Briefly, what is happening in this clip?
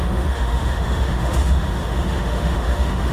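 CSX freight train moving through a rail yard: a steady rumble of wheels on track.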